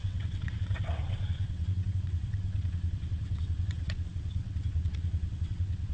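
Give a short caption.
Quad bike (ATV) engine idling steadily, with a few faint clicks over it.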